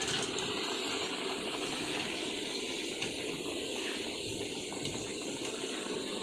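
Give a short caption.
Steady hissing noise at a chicken deep-frying station.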